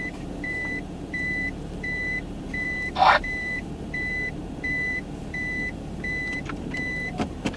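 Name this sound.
car engine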